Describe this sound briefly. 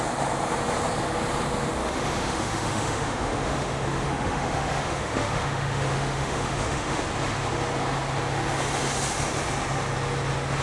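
Steady vehicle engine hum over a constant wash of city street noise.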